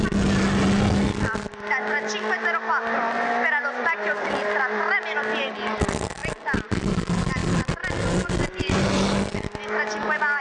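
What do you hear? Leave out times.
Renault Clio Williams rally car's engine pulling hard at racing speed, heard from inside the cockpit. The revs rise and fall through the bends.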